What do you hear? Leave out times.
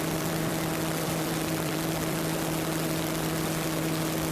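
Motor and propeller of an RC model airplane running at a steady speed, heard from a camera on board the model: a constant hum over an even rushing noise of airflow.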